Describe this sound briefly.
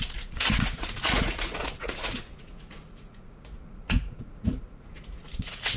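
Foil trading-card pack wrappers torn open and crinkled by hand, in two stretches of rustling with a couple of light clicks between.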